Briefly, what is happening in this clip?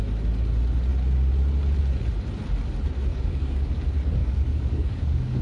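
Car driving on a wet road in rain, heard from inside the cabin: a steady low rumble of engine and tyres, its pitch shifting a little now and then, over a fainter hiss of rain.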